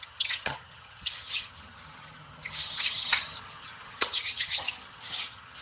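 Hands rubbing and swishing in short, irregular bursts of hissy noise as the barber works her hands before a face massage.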